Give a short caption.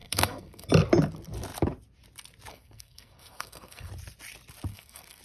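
Plastic shrink-wrap being slit and torn off a Blu-ray case.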